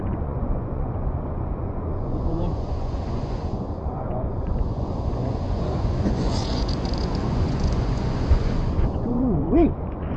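Wind rumbling on the microphone over ocean surf, with a hissing wash of surf that swells twice in the middle.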